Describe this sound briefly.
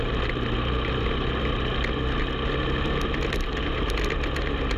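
Honda TRX450 quad's single-cylinder four-stroke engine running steadily while riding along a dirt trail.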